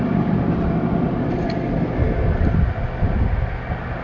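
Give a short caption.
A steady mechanical hum runs throughout, under scattered light knocks and taps of MDF parts being handled and fitted into the enclosure.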